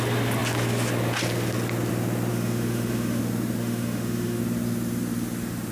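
Steady low hum of a vehicle engine running, easing off slightly near the end, with a couple of footsteps crunching on gravel in the first two seconds.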